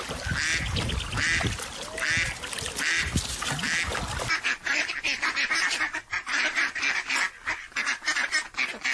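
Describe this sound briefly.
Ducks quacking.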